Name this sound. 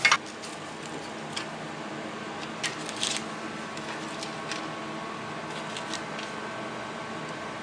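dishes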